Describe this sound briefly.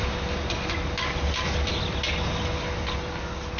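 A string of sharp, irregular clicks and taps from the flag halyard and its clips knocking against the metal flagpole as the halyard is worked by hand, over a steady low rumble.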